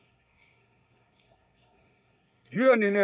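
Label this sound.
speech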